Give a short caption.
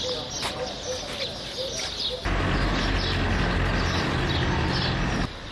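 Outdoor town ambience with small birds chirping and twittering throughout.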